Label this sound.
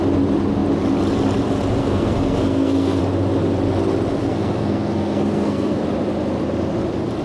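outboard motor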